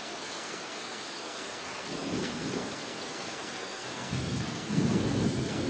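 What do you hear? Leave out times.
Steady rain falling on forest foliage, with two rolls of thunder.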